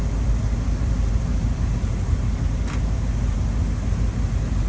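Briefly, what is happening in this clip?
Heavy ZIL army truck engine running steadily with a low rumble, stuck in deep mud.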